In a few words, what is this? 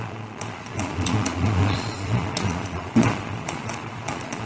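computer mouse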